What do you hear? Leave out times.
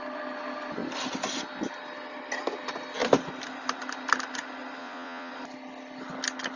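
A steady hum of several level tones, over which a metal muffin tin and a plastic mixing bowl give scattered light clicks and knocks as they are handled.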